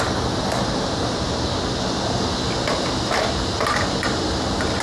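Scattered light clicks and taps of a steel tape measure and pencil being handled and laid on wooden boards, over a steady background hiss.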